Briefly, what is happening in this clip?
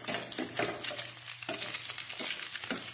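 Eggs sizzling in oil in a non-stick frying pan while being stirred and scraped with a spatula, the utensil clicking and scraping against the pan throughout.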